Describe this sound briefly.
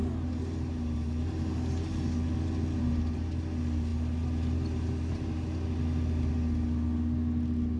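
Doosan hydraulic excavator's diesel engine and hydraulics running under working load, heard from inside the cab.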